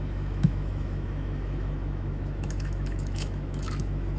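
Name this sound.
ice cubes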